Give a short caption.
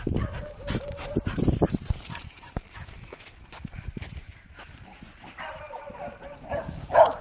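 Dogs barking while playing together.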